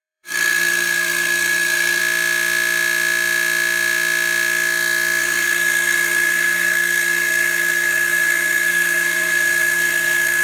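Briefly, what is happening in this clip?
Draft inducer motor in a gas pack furnace running with a loud, steady, high-pitched whine.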